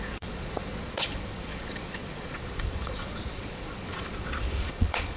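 Two sharp cracks of eggshells being struck to break the eggs over flour on a steel plate, the second, near the end, much louder. Faint bird chirps in the background.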